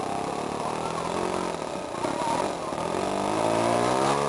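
Small engine of a radio-controlled model Mustang plane running on the ground, its pitch wavering at first, then revving up about two and a half seconds in and holding higher and louder as the throttle opens for take-off.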